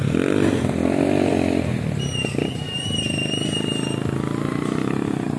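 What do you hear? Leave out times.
Small motorcycle engine running steadily with an even, rapid pulsing beat.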